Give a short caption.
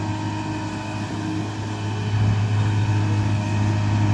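Mobile crane's engine running with a steady drone under the load of hoisting a mobile home off the ground.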